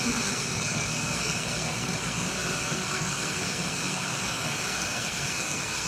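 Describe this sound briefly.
HO-scale brass model diesel switcher running on its track, its motor and gear drive making a steady whir, a bit noisy.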